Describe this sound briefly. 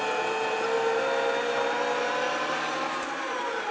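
Electric meat grinder motor running steadily as it grinds beef and cotechino sausage, with a whine.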